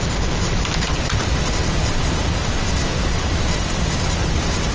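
A few computer keyboard keystrokes, with a quick cluster of clicks about a second in, over a low steady hum.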